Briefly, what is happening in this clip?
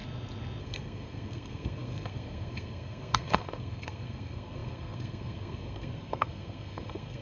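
A person eating rice with a metal spoon: chewing, with scattered sharp clicks of the spoon against a plastic food container, a few of them in quick succession, over a steady low hum.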